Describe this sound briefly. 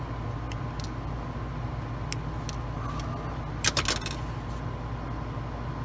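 Sprue cutters snipping small plastic model-kit parts off their sprue: scattered sharp clicks.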